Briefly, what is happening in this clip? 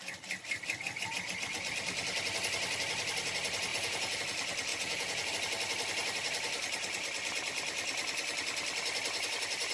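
Baby Lock Enterprise ten-needle embroidery machine stitching.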